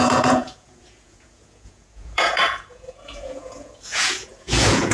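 Metal tongs clinking and scraping against a frying pan in a few short spells, with hot oil sizzling, as fried chicken nuggets are lifted out of the oil.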